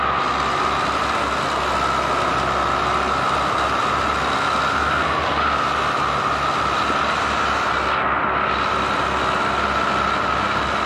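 Romanian tractor diesel engines running hard under full load in a tug-of-war pull, with a steady loud drone and an uneven low rumble as the rear wheels dig into the soil.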